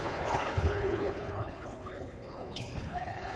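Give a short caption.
A volleyball rally in a gym: sharp smacks of the ball being struck, with players calling and spectators shouting and cheering, all echoing in the hall.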